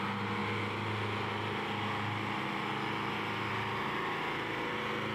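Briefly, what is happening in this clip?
Farm tractor's diesel engine running steadily under load as it hauls a trailer piled high with sugarcane.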